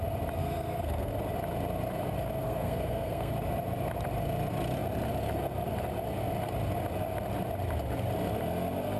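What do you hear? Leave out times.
Can-Am Outlander 650 XMR ATV's V-twin engine running while riding a dirt trail, its pitch sliding up and down with the throttle over a steady drone.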